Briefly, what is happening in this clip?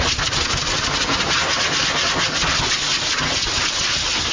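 High-velocity pet dryer blowing a strong, steady stream of air through its hose nozzle, a loud rushing hiss whose tone shifts a little as the nozzle moves over the dog's coat. The dryer is blowing loosened undercoat out of a freshly bathed Sheltie's wet double coat.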